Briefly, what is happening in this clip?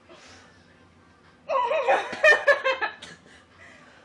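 Two women giggling and laughing in short bursts, one with a falling squeal.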